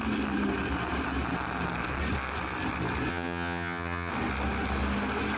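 Singer Chamois race car's rear-mounted four-cylinder engine heard from inside the cabin, its note falling right at the start as the car goes into a bend, then running steadily at lower revs through the corner, over wind and road noise.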